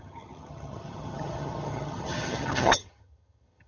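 Wind rushing on the microphone, growing louder, then a single sharp metallic crack of a driver striking a teed golf ball about three seconds in. The sound cuts off abruptly just after the strike.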